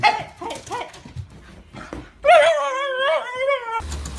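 Shiba Inu whining and yipping excitedly in greeting: a few short yips in the first second, then a long wavering whine that falls away at the end.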